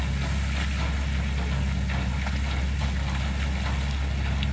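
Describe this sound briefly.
Concrete pump's engine running steadily while the last of the concrete is pushed out through the hose.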